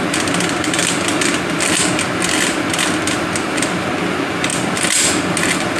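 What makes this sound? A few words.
Rubik's cube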